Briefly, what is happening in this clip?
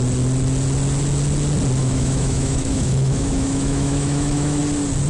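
MV Agusta Brutale 800RR's three-cylinder engine under way. Its pitch climbs and drops back several times with gear changes and throttle, over a steady hiss.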